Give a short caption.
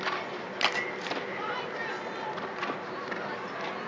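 A baseball bat striking a pitched ball.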